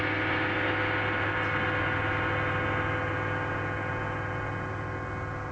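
Cymbals ringing out after the last strikes, a long ring that fades slowly and evenly without any new hit.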